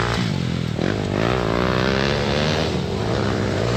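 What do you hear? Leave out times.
Off-road motorcycle engines running at low revs, rising and falling a little as the bikes are ridden slowly over rocks.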